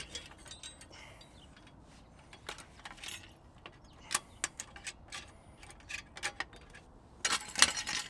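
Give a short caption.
Metal clinks and clicks of rear drum-brake springs and hardware being worked off the backing plate with pliers. The taps are scattered.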